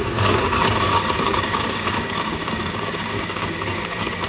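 Kitchen blender starting up abruptly and then running steadily, puréeing cooked corn.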